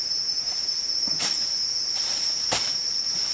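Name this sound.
machete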